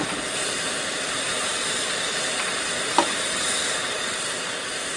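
Steady hiss of steam from a standing 15-inch gauge steam locomotive, with a single sharp click about three seconds in.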